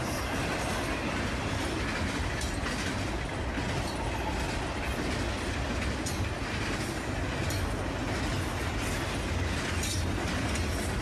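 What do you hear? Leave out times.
Double-stack container freight train rolling past: a steady rumble of the cars with frequent irregular wheel clicks and clatter over the rail joints.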